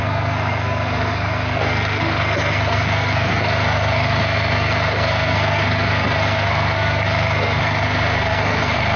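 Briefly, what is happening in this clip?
Engine on a fishing boat running steadily at a constant drone.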